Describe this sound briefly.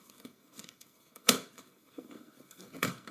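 Plastic Blu-ray packaging being handled: scattered sharp plastic clicks and snaps.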